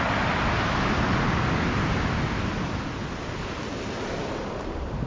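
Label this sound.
sea waves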